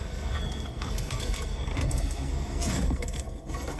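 Car engine idling, a steady low rumble heard from inside the cabin, with a few scattered clicks and rustles of small things being handled.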